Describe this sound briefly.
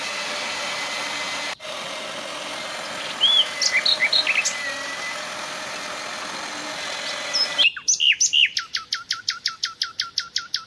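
Electric meat grinder's motor running steadily while mincing chicken, with a few bird chirps over it.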